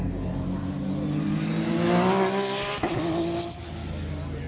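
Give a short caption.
Car engine accelerating hard past the listener.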